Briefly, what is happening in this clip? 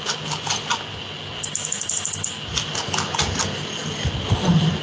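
Computer keyboard typing and clicking in scattered taps.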